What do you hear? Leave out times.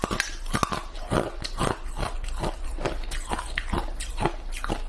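Hard frozen ice being bitten and chewed: dense, irregular crunching and cracking.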